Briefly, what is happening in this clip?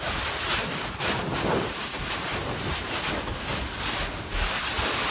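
Kilauea eruptive fissure spattering lava: a loud, steady rushing noise with a few sharper bursts.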